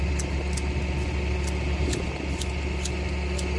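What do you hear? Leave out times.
Manual hedge shears clipping a hedge.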